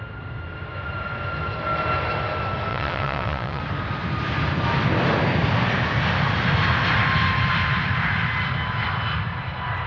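Four Rolls-Royce Trent 556 turbofans of an Airbus A340-600 at takeoff thrust as the jet rolls past: the engine noise swells to its loudest about five and a half to seven and a half seconds in and then eases, with a whining tone that slides down in pitch as it goes by.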